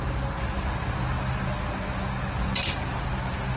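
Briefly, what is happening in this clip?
Steady low background hum, like a room fan running, with two brief sharp ticks.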